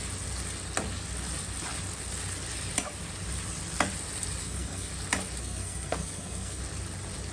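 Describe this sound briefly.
Onions, tomatoes and garlic sizzling as they sauté in a wok, with a metal spoon clicking and scraping against the pan as it stirs.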